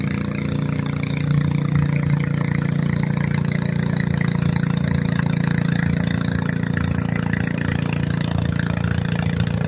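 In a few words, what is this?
tractor engine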